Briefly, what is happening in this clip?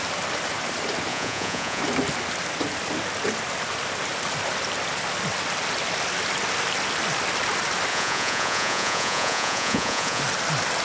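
Shallow floodwater running steadily over mud through a small channel, with a few brief knocks.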